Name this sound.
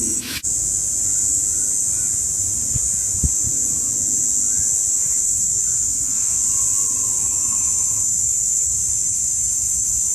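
hiss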